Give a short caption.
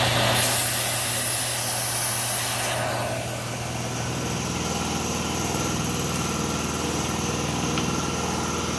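Milling machine with an end mill cutting into a plywood strip.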